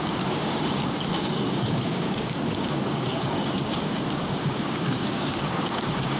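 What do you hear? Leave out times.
Miniature railway train running along its track, heard from on board: a steady rumble and clatter of small wheels on the rails.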